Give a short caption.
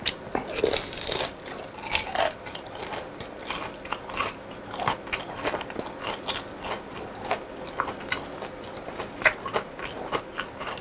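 Close-miked chewing of crispy fried chicken and fried snacks.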